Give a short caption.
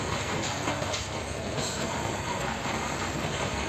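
Long knife blade scraping the scales off a large tripletail on a wooden block: a continuous, rapid rasping of repeated strokes, with scales flaking off.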